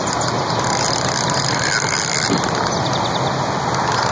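Fishing reel being cranked, a faint fine ticking as line is wound in.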